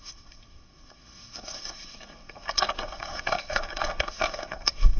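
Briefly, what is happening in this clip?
Irregular metallic clicks and clinks of hand tools (ratchet, extensions and hex socket) being handled and fitted to the oil drain plug on the underside of the engine.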